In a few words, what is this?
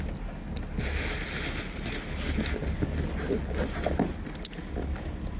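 plastic bag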